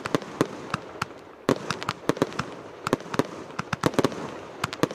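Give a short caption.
A Rubro Event Box Zero Tolerance 152-shot firework box firing.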